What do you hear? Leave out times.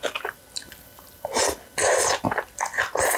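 Close-up eating sounds: a person chewing and crunching food in many quick crackles, with a few louder, longer bursts of mouth noise now and then.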